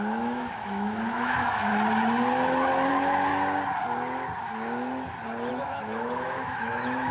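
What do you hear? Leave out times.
BMW E30 325i's straight-six revving hard, its note climbing and dropping again and again.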